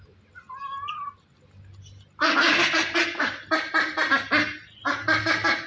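Duck quacking in three runs of rapid quacks, each about a second long, starting nearly two and a half seconds in, after a faint short call about half a second in.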